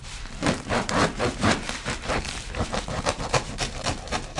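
Bread knife sawing through the hard, crackly crust of a sourdough loaf: rough rasping strokes, about three or four a second.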